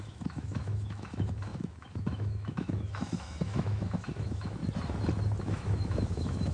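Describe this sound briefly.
Zebra hooves thudding on the ground, many irregular hoofbeats in quick succession.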